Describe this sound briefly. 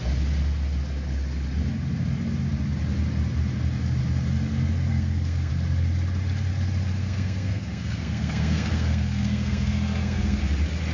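Diesel engines of heavy tracked armoured vehicles, Leopard battle tanks and a Marder infantry fighting vehicle, running loud and low as they drive through mud. The engine pitch rises and falls several times as they rev.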